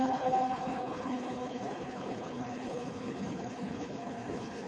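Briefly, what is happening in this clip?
Mumbai suburban electric local train slowing as it runs into the platform.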